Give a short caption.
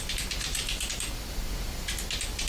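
Computer keyboard typing an email address.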